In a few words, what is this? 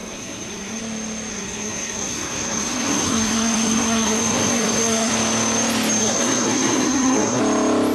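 jeep engine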